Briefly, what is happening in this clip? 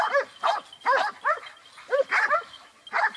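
Several hunting dogs barking and yelping at a wild boar they have brought to bay.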